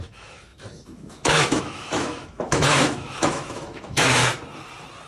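Cow blowing out hard through her nose three times, about a second and a half apart, with fainter breaths between: she is clearing infection from her head after her drains were flushed.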